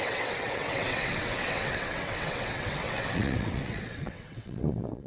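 KiHa 261 series diesel express train passing: a loud rush of wheel and rail noise that fades away over about four seconds as the last cars go by. A couple of low thumps near the end.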